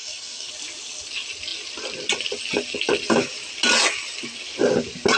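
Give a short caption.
Fish and onions frying in hot oil in an aluminium pot: a steady sizzle.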